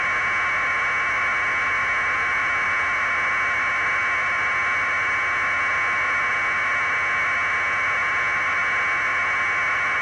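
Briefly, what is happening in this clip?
Steady, unchanging hiss of static on the audio track, with no other sound.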